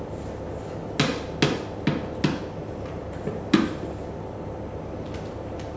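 Spatula knocking against a stainless steel mixing bowl while meringue is scraped out: about five sharp knocks over two and a half seconds, starting about half a second in.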